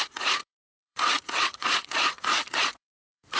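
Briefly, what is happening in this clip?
Short scraping strokes of a metal hand tool working on a tractor's metal parts.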